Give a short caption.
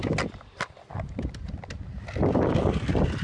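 Small toy RC car driving across asphalt.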